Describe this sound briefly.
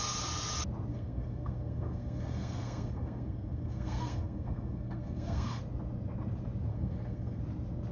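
Dyson cordless stick vacuum switched on by its trigger.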